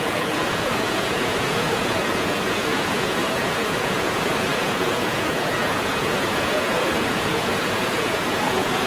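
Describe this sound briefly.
Heavy rain pouring steadily, an even, unbroken hiss.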